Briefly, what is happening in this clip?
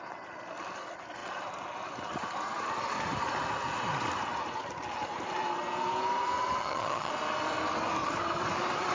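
Electric dirt bike's motor whining as it is ridden, the pitch rising and falling slowly with speed, over steady tyre and wind noise.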